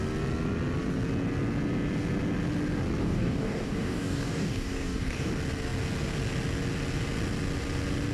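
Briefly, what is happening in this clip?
Yamaha MT-10 SP's crossplane inline-four under way, its note rising through the revs and dropping back at each gear change.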